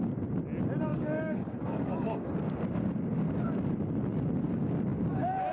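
Wind buffeting the microphone in a dense, uneven rumble, with several voices shouting across an open football pitch. The shouts come about half a second in and grow more frequent near the end.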